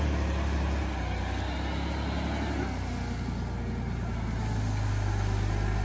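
Toyota forklift's engine running steadily as it is driven, a low, even engine note.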